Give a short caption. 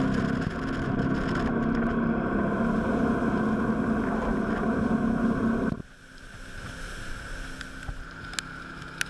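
Jetboat under way on a river: a steady engine drone over rushing water.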